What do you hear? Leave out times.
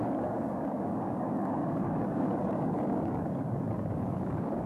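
Rocket engine noise at lift-off.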